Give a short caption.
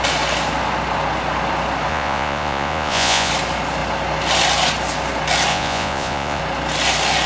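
Diesel engines of construction machinery, a tracked skid steer among them, running steadily.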